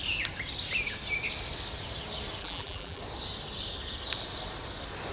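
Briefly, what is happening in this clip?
Outdoor ambience: small birds chirping and twittering over a steady low background rumble.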